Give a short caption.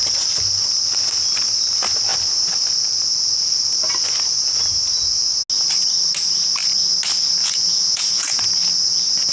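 Steady, high-pitched insect chorus.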